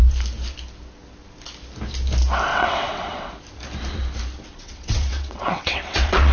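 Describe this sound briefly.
A kitchen knife cutting through burgers on their paper wrappers, with several dull thumps as the blade goes through to the table and paper wrappers crinkling in between.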